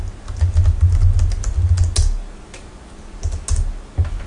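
Typing on a Sager NP6165 laptop keyboard to log in: a quick run of key clicks with dull thumps through the desk for about two seconds. Then a few scattered clicks and knocks as the laptop is picked up.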